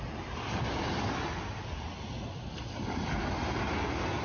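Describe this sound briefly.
Small waves breaking and washing up a sandy beach.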